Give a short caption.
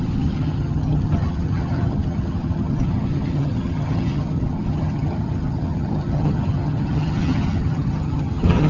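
Cabin noise of a 2011-model city bus under way: a steady low rumble of engine and drivetrain, from an engine the owner calls rather bad and somewhat noisy.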